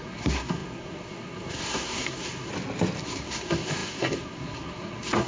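Handling noise from a sneaker being moved about in a cardboard shoebox: several scattered knocks and bumps, the loudest near the end, with a stretch of rustling packing in the middle.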